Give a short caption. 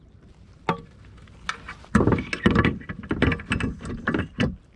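Handling noise in a plastic kayak: scattered knocks and taps on the hull.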